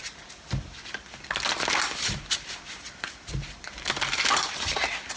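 A tarot deck being shuffled by hand: several short bursts of card rustling with soft taps between them, the loudest about two and four and a half seconds in.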